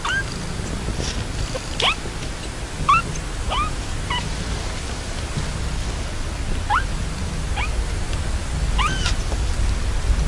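Young kittens mewing: about nine short, thin, high cries that rise sharply in pitch, scattered a second or so apart.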